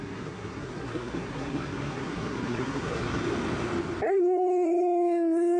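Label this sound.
dog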